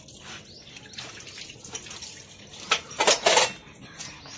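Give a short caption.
Steel dishes and utensils being handled: scattered light clinks and knocks.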